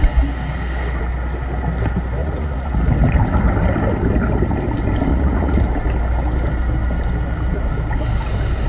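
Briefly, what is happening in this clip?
Scuba diver breathing through a regulator underwater.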